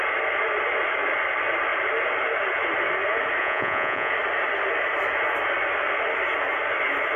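ATS-25 DSP shortwave receiver in upper-sideband mode on 5450 kHz, putting out steady hiss and band noise with a weak voice from the RAF aviation weather broadcast faintly audible underneath.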